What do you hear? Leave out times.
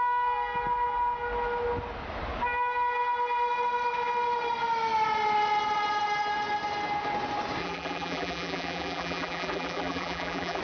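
WAP-4 electric locomotive's horn sounding in two long blasts.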